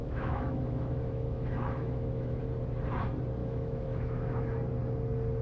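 Small pilothouse boat's engine running steadily under way, heard inside the cabin, with water rushing along the hull in surges about every second and a half.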